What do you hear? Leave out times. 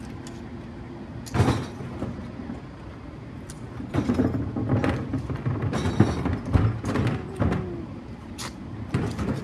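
Rear-loading garbage truck idling while plastic wheelie bins are tipped by hand into its steel hopper: a string of knocks and bangs of bins and lids against the hopper edge as rubbish tumbles in.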